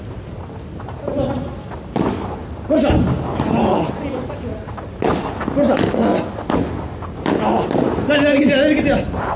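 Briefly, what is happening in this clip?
A padel rally.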